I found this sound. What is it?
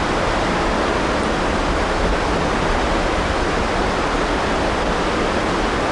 Soundscapes > Urban
Subject : Recording the Church bell of Esperaza form the bins area. Sennheiser MKE600 with stock windcover P48, no filter. Weather : Clear sky, little wind. Processing : Trimmed in Audacity.